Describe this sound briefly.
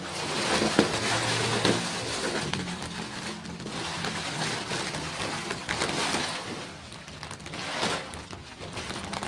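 Plastic packaging crinkling and rustling as hands unwrap a black plastic mailer bag and handle clear plastic-wrapped sponge brushes, in loud uneven spells with a few short pauses.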